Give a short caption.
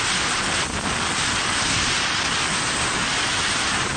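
Steady, loud hiss from a fiber laser tube cutting machine, the kind made by its assist gas and extraction blowing during cutting. It stays even throughout, with a few brief dips.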